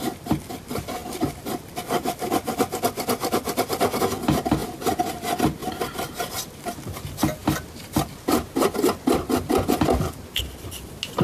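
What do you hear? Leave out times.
Brush bristles scrubbing weathering chalk onto the side of a model boxcar: quiet, rapid scratchy strokes in repeated bursts.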